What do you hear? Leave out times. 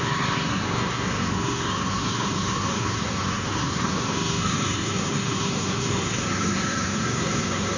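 Generator engine running steadily, a constant mechanical hum.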